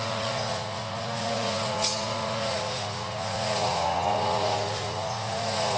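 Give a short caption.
Petrol string trimmer running continuously as it cuts grass.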